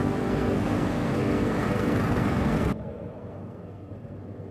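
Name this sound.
traffic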